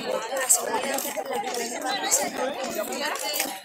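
Background chatter of a walking crowd: several voices talking at once in Spanish, none clearly in front.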